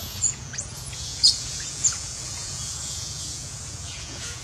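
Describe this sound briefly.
A run of short, high-pitched chirping calls, many sliding down in pitch.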